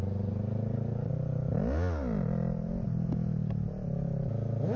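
Yamaha R3 motorcycle's parallel-twin engine, fitted with an aftermarket exhaust, idling steadily. It is blipped about two seconds in, the revs rising and falling quickly, and rises again near the end.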